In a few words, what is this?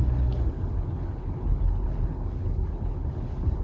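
car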